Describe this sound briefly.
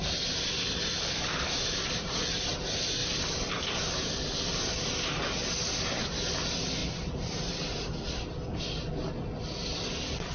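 A cloth is wiped across a countertop in repeated rubbing strokes.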